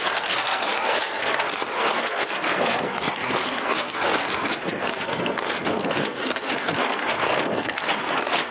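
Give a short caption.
Steady splashing and rushing of water against the hull of a small sailing dinghy under way: an even, crackling hiss that keeps up without a break.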